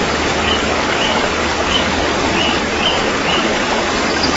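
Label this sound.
bird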